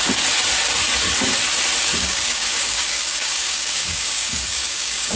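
Mushrooms sizzling in a hot skillet just after a splash of white wine vinegar has gone into the pan to deglaze it. It makes a steady hiss, with a few soft knocks.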